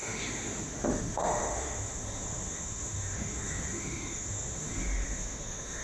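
Two sharp clicks about a second in, a pool cue tip striking the cue ball and then the ball knocking against another ball, over a steady high chirring of insects.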